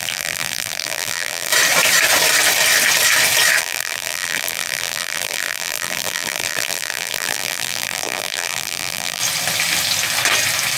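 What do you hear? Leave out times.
Chopped small onions and mustard seeds sizzling in sesame oil in an aluminium kadai as they fry toward golden brown, stirred with a steel spatula.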